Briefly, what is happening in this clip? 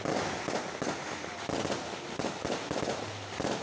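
Aerial fireworks bursting overhead in a continuous barrage.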